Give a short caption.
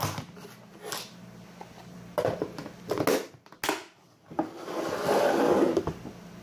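Pink slime being handled, with a clear plastic storage tub and its lid being handled as the slime is packed away.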